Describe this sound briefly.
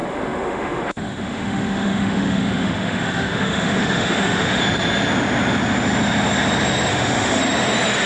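Container wagons of a freight train rolling past close by, with a steady rumble of wheels on rail.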